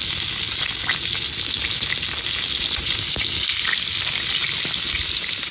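Scallops sizzling in their half-shells over the glowing embers of a wood fire: a steady hiss with scattered sharp pops and crackles.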